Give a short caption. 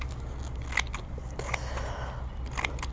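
Trauma shears cutting through a thin cotton T-shirt.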